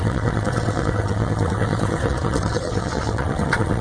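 Boat engine idling steadily, with a couple of faint clicks near the end.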